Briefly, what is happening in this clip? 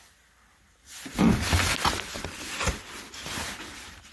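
Plastic door-sill trim being handled and worked loose.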